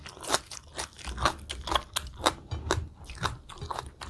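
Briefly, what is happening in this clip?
Close-up chewing and crunching of a spicy shrimp salad of raw and blanched shrimp with crisp vegetables: a steady run of small, irregular crunches.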